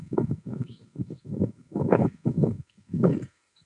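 Muffled, indistinct speech in short syllable-like bursts, low in pitch and lacking clarity, stopping about half a second before the end.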